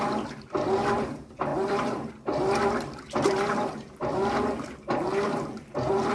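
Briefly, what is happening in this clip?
GE GTW465ASN1WW top-load washing machine agitating a load of towels and rags.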